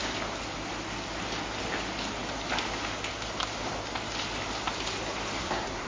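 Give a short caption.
Burning timber crackling with irregular sharp pops under the steady hiss and patter of fire-hose water jets spraying onto the burning stacks, over a low steady hum.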